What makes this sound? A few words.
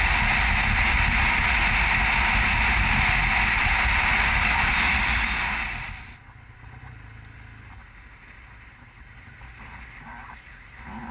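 motorboat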